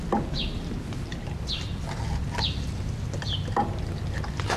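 Australian Kelpie mix dog eating raw meat and vegetables from a glass bowl. Soft chewing and mouthing sounds are broken by sharp clicks as teeth and food knock against the glass, with two loud ones: about a third of a second in and just before four seconds.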